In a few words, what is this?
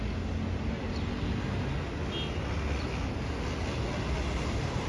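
bus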